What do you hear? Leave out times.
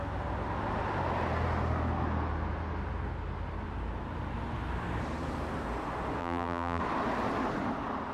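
Cars accelerating past one after another: first a Mercedes-AMG A45's turbocharged four-cylinder pulling away.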